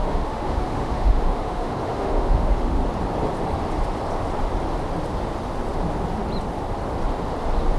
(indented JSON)
{
  "title": "Marina Serra LE, Italia - Marina Serra Parking Open Space 30092015 18.00hr",
  "date": "2015-09-30 18:00:00",
  "description": "Windy afternoon by the sea...",
  "latitude": "39.91",
  "longitude": "18.39",
  "altitude": "8",
  "timezone": "Europe/Rome"
}